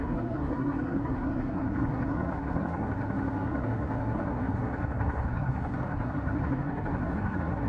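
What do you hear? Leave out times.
On-board running sound of a Hino Blue Ribbon City hybrid city bus: engine, drivetrain and road noise running steadily.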